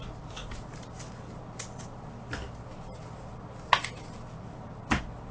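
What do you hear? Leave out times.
Trading cards and card packs being handled on a table: a handful of light clicks and taps over faint room tone.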